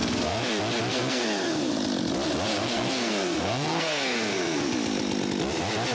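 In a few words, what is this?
chainsaw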